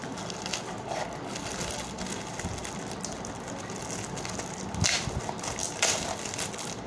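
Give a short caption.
Crinkly blue cellophane gift wrap being crumpled and pulled open by hand: a continuous crackling, dense with sharp crackles.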